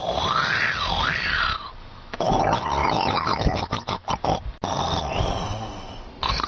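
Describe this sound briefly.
A person snoring loudly.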